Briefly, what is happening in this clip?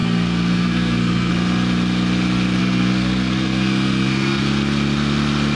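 Off-road vehicle's engine running steadily while driving over sand. Its pitch climbs and eases off gently.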